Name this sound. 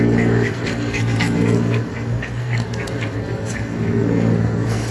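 dog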